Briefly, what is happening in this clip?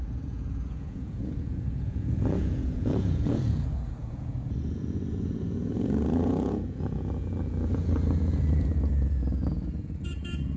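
A stream of motorcycles riding past one after another, engines running continuously with several loud pass-bys.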